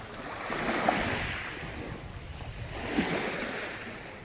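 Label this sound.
sea waves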